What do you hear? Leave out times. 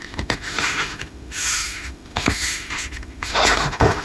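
Pages of a glossy photobook being turned and smoothed by hand.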